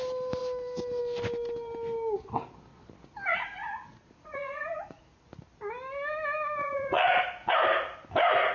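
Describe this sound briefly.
Bullmastiff puppy howling.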